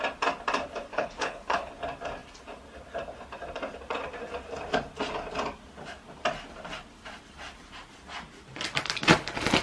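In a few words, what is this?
plastic wrapping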